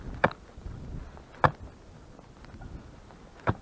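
A wooden-handled staff jabbed down into deep snow three times, each strike a sharp knock, with snow crunching and shifting between strikes.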